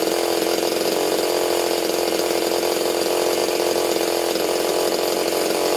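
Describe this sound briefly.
RCGF 15cc Stinger single-cylinder two-stroke petrol model-aircraft engine running steadily at top-end throttle, driving its propeller. Its fuel line is disconnected and it runs out of fuel.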